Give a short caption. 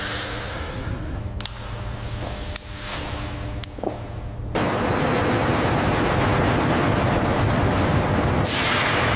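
Processing machinery running with grapes tumbling onto a stainless conveyor.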